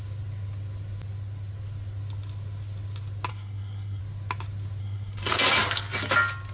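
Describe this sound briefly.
Home kitchen food-prep sounds: a spoon and other utensils clinking and tapping on a ceramic bowl and glass containers, over a steady low hum.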